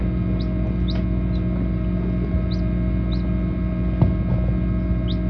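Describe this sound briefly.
Steady electrical hum of an egg incubator, with short high peeps from hatching chicks heard again and again, in small clusters. A couple of faint clicks come in between.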